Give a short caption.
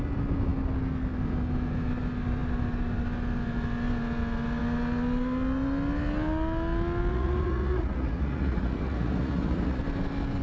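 BMW M 1000 RR's inline-four engine at speed on a racetrack, heard onboard over rushing wind.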